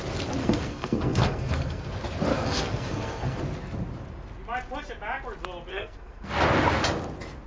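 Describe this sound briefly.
Firewood logs sliding and tumbling off the raised bed of a dump trailer onto a woodpile, in several loud rushes of clattering wood. A few short wavering calls sound in between.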